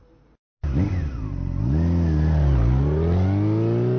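Motorcycle engine revving, coming in loud about a second in; its pitch rises, dips, then climbs steadily as it accelerates.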